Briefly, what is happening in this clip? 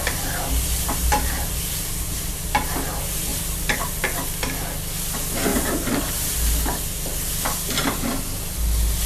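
Shrimp and garlic frying in oil in a nonstick wok, sizzling steadily while a wooden spatula stirs them, scraping and knocking against the pan.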